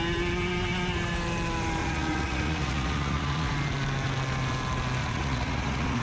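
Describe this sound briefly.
IAME KA100 100cc two-stroke kart engine running on board, its pitch rising and falling as the throttle is worked.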